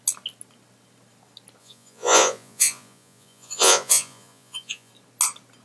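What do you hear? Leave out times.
Close-miked chewing and mouth noises of someone eating panko-breaded chicken and rice: short wet clicks and smacks, with a few louder bursts spread through.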